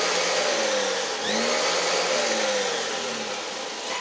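ARRMA Mojave 4S RC truck's brushless motor and drivetrain revving with the wheels spinning in the air. A whine rises and falls twice over a loud rushing noise, then cuts off suddenly near the end.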